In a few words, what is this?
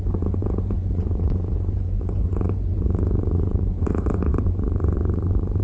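cat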